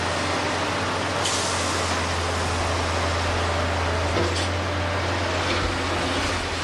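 Diesel engine of a large crawler excavator running under load while it loads broken rock into a tipper truck: a steady deep drone, with a few short hissing bursts about one, four and six seconds in.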